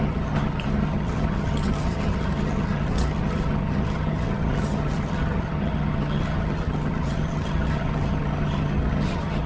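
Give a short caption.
Steady hum of a running motor or engine.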